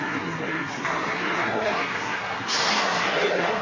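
Ice hockey game sounds in an indoor rink: skates on ice and players' and spectators' voices, with a sharp crack from the play about three quarters of the way in.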